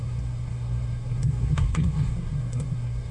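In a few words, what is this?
computer keyboard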